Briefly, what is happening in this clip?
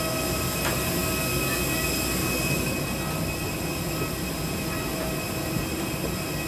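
Steady high-pitched whine over a rumble from jet aircraft machinery on the apron, with a few faint knocks.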